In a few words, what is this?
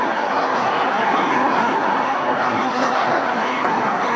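voices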